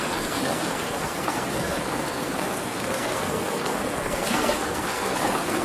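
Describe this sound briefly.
Stream water running steadily: an even, unbroken rush of flowing water.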